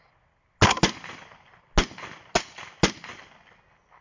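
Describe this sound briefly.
A group of LWRC semi-automatic rifles firing a ragged volley of follow-up shots at running hogs.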